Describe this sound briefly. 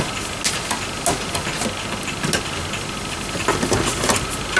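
Sporadic light clicks and taps of small metal parts and a screwdriver being handled on an opened Betamax video recorder's metal cassette carriage.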